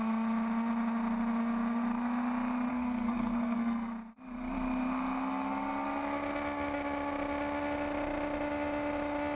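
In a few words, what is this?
motorcycle engine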